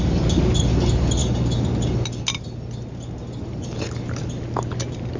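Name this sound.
eating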